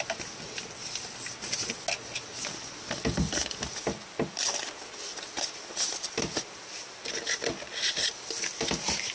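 Soft, irregular rustles, taps and plastic scrapes from gloved hands handling a trading card and slipping it into a clear plastic sleeve.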